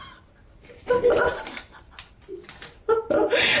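Laughter in short bursts: a couple of soft laughs about a second in, then a louder, breathy laugh near the end.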